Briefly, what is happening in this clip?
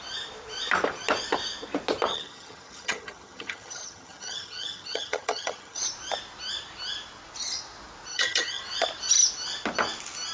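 Small birds chirping in a steady, repeating pattern in the background, with scattered sharp clicks and taps from a spoon and a soy sauce bottle against a camp oven and a plastic sugar container as seasoning is added to a curry.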